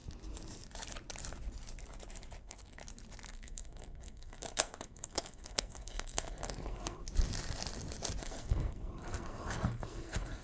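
Thin plastic wrapping crinkling and rustling as it is pulled off a wireless earbuds charging case, with scattered sharp crackles.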